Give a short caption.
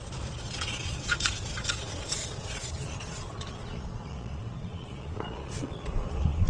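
Small wire gun-cleaning brush scrubbing and scratching inside the metal bore of a throttle body, working gunk loose from the throttle.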